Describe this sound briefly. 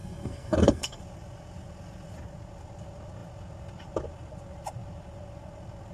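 Wooden spatula stirring and tossing bean sprouts, cabbage and carrot in a metal pan.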